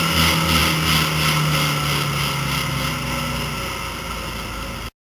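1969 Mercury Cougar's V8 engine heard from inside the cabin with wind and road noise at speed on the drag strip. It grows steadily quieter as the car slows at the end of the pass, and the sound cuts off abruptly about five seconds in.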